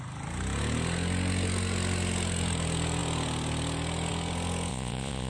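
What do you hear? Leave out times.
Quad bike (ATV) engine idling.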